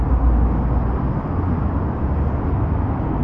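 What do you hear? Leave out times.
Steady road traffic on a multi-lane city street: cars passing in a continuous low rumble that never drops out.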